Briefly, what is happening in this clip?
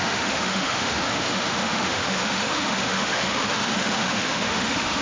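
A small rocky stream running steadily, an even rush of water over stones.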